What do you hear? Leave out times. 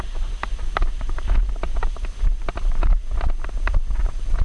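Wind buffeting the microphone of an action camera on a moving mountain bike as a low rumble. Over it.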